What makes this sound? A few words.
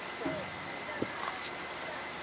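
insect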